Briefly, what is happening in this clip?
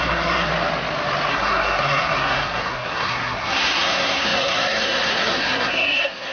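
Cummins 8.3-litre diesel engine of a 1994 Ford CF7000 truck running.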